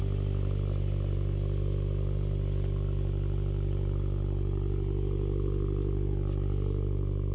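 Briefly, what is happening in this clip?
2017 Subaru WRX's turbocharged flat-four idling steadily through a freshly fitted Tomei catback exhaust while it warms up, heard close to the tailpipe.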